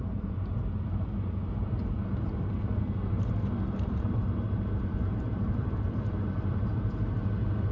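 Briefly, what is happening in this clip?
Steady low drone of a car heard from inside its cabin.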